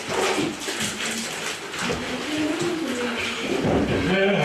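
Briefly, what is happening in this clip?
A man talking in a small room, his voice rising and falling with short pauses.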